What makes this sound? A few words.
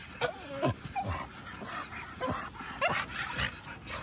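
dog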